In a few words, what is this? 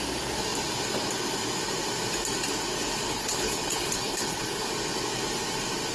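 butane torch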